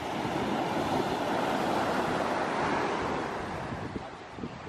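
Ocean surf breaking and washing up the beach, swelling over the first second or so and easing off near the end, with wind buffeting the microphone.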